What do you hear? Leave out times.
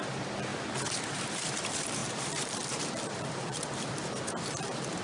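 Mountain stream running steadily.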